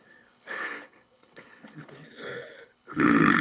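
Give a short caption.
A young man burping.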